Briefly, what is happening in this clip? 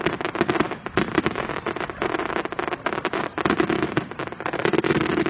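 Star mine fireworks barrage: aerial shells bursting one after another in rapid succession, a continuous stream of bangs and crackling with no break.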